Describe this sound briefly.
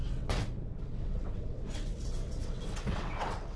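A few sharp clunks and knocks as a flat's front door is handled and opened, over a steady low rumble.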